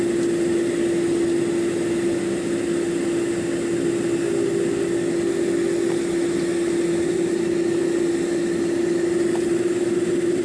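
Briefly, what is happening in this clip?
Airliner's jet engines at takeoff power heard from inside the cabin during the takeoff roll: a loud steady drone with a strong held tone, over a broad rushing hiss.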